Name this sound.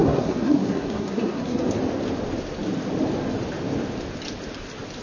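rain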